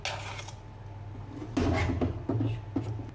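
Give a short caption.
Metal spoon and fork knocking and scraping against a glass baking dish as mashed potato is spooned and spread.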